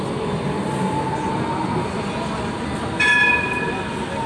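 Adelaide Metro tram drawing near the platform: a steady rumble with a faint high whine. About three seconds in comes a short, loud ringing tone of several pitches.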